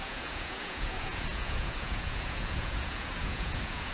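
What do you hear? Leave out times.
Steady rush of river water below a waterfall, with wind rumbling on the microphone.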